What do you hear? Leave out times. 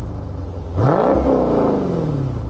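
Dodge Scat Pack's 392 Hemi V8 being blipped.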